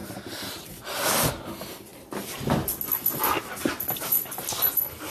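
A dog panting and snuffling in noisy breaths, with louder huffs about one and a half and nearly three seconds in, then quicker, lighter puffs.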